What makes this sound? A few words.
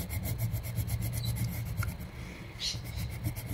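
colouring on paper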